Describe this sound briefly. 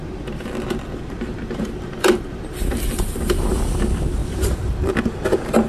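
Hands pressing and rubbing a self-adhesive Velcro strip down onto the inside of an RC boat hull: faint rubbing and handling noises.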